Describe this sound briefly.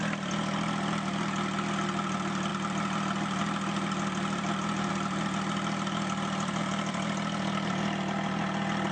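Porsche 997.2 GT3 RS's 3.8-litre flat-six just after start-up.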